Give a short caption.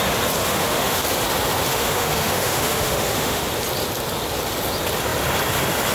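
Ocean surf washing onto the shore.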